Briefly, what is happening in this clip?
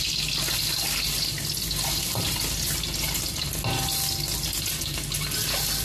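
Eggs frying in hot oil in a steel wok over a gas burner.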